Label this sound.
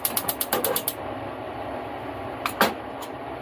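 gas stove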